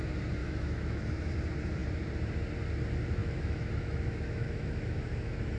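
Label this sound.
engine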